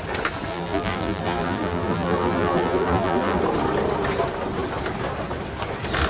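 Steam traction engine moving slowly under its own power, a steady mechanical clatter from its gearing and running gear with a few sharper knocks.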